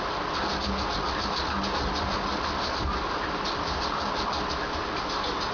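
Papillon puppy moving about in a bathtub, making many quick, irregular light ticks and scratches, with a faint steady hum underneath.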